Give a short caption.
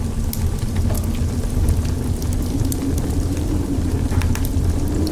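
Winter wind ambience: a steady low rumble with a faint howl that slowly rises and falls, and scattered sharp crackles over it.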